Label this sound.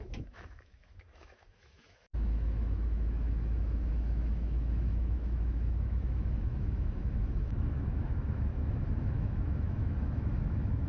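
car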